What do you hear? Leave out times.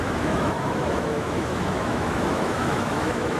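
Steady rushing of swimming pool water sloshing in rough seas, mixed with wind across the open deck.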